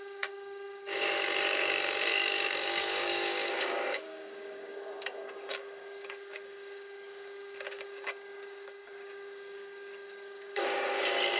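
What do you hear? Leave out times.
Scroll saw running with its blade cutting through thin wood in long stretches as small round pieces are sawn out, over a steady hum.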